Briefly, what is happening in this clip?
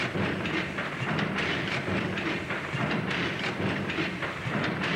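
Large horizontal cross-compound steam pumping engine running at a steady pace. Its valve gear and running parts give a dense, even clatter over a hiss of steam.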